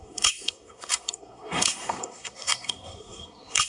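Small orange plastic toy pistol clicking as it is worked by hand, about six sharp plastic clicks at a steady pace of roughly one every two-thirds of a second.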